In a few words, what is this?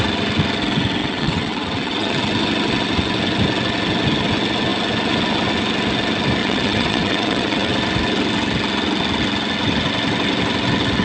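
sewing machine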